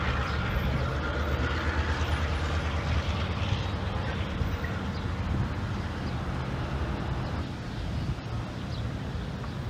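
Federal Railroad Administration inspection train rolling away on the main line: a steady low rumble of wheels and running gear that slowly fades as it recedes.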